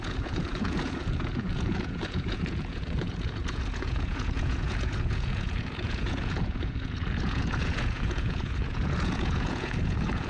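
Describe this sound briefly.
Steady rumbling noise on the microphone, like wind buffeting, with scattered knocks and rattles throughout.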